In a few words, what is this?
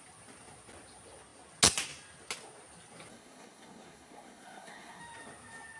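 air rifle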